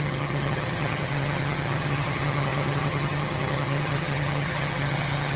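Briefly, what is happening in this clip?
Small tractor's engine running steadily while its front lift raises a wooden platform loaded with a solar panel.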